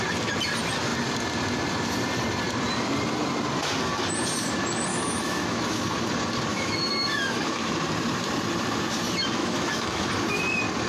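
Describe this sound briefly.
Heil automated side-loader garbage truck running steadily, with a faint steady whine, as its arm lifts and empties wheeled trash carts. Short high squeaks come and go several times.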